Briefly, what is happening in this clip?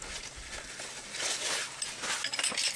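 A run of light clinks and knocks of hard objects being handled, irregularly spaced throughout.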